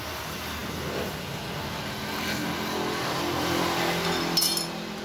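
A motor vehicle engine running steadily, swelling louder in the middle, with a brief clatter about four and a half seconds in.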